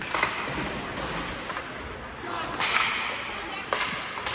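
Ice hockey play: several sharp cracks of sticks and puck, one about half a second in, a louder one near the middle, and two more toward the end, over a background of voices in the rink.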